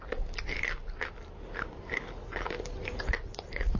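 Close-miked crunching of dry chalk sticks being bitten and chewed, with a sharp crack about twice a second.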